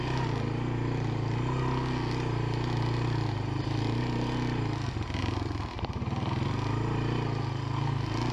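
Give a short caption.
Honda FourTrax ATV engine running under the rider on a dirt trail.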